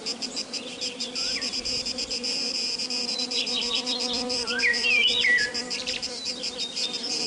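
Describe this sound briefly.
Many honeybees buzzing together in a steady, pulsing drone, with a high, fast, even trill above it. A few short chirps rise out of it late on.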